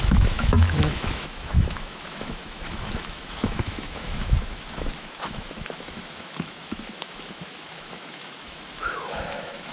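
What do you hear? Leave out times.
Hiker's footsteps through fallen leaf litter on a forest trail, with a wooden walking stick tapping and thudding the ground in an irregular rhythm.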